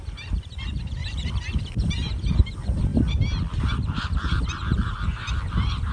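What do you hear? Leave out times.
A flock of greater flamingos honking.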